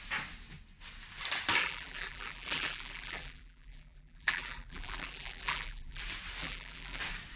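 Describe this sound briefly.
Bubble wrap and plastic packaging rustling and crackling as a wrapped item is handled and unwrapped, with many small irregular crackles.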